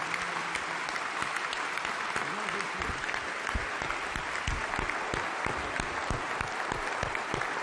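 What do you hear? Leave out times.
Applause from a large parliamentary assembly in a big hall.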